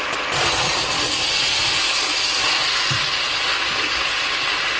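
Chopped mixed vegetables sizzling steadily in oil in a stainless steel pot as they are stirred with a metal slotted spoon, with a few light knocks of the spoon against the pot. The vegetables are about half-cooked.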